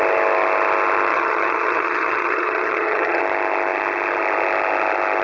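Shortwave radio received in single sideband on the 6922 kHz Russian military channel between voice transmissions: steady static hiss with several constant whining interference tones, squeezed into a narrow, thin receiver passband.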